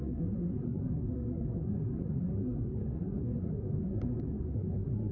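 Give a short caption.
Airbus A321 cabin noise from a window seat while the plane is on the ground: a loud, steady jet-engine drone with a low hum, not rising or falling.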